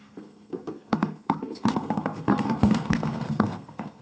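Many apples dropping onto a hard surface and bouncing, making irregular knocks. The knocks start sparse, build to a dense clatter in the middle and thin out near the end. A faint steady low hum runs underneath.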